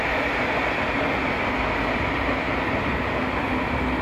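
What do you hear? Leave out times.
U-Bahn train running through the underground station.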